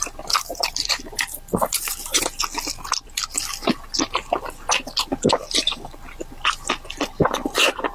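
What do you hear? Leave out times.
A person chewing and biting into braised pig's head, tearing off and crunching the pig's ear cartilage, in a rapid, irregular run of sharp clicks and crackles.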